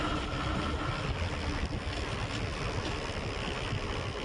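Wind buffeting the microphone on a moving motorbike, over steady engine and road noise. A steady tone stops about a second in.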